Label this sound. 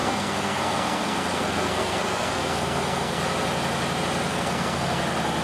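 motorcycle engine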